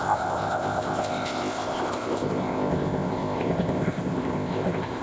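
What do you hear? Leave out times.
EMD WDG4D diesel locomotive and its passenger express passing at speed.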